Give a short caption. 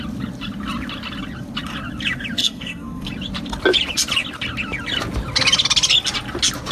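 A flock of budgerigars chirping and chattering.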